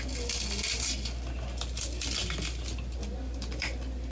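An already shattered screen protector crackling and snapping as it is bent and broken apart by hand, in scattered bursts of crackles with one sharper snap about three and a half seconds in.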